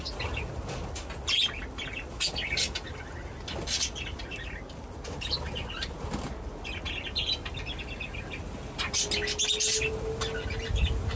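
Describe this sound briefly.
Budgerigars chirping in short, scattered high calls, with occasional wing flutters.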